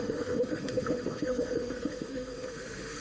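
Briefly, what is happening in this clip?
Scuba diver breathing through a regulator underwater: a short hissing inhale.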